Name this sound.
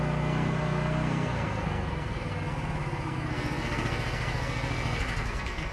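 skid steer engine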